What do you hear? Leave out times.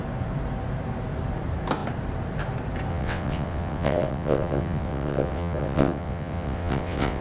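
Steady low hum of a shop's machinery, with scattered light clicks and knocks as small rice-cake cubes are set onto the waffle.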